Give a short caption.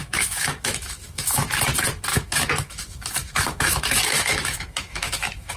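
A deck of oracle cards being shuffled by hand: a run of quick, irregular card clicks and flicks.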